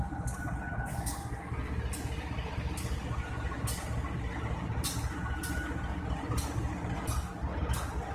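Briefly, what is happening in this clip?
Diesel locomotive engine rumbling as the locomotive rolls slowly closer, growing louder, with a few brief high squeals of wheels or brakes and many short sharp ticks.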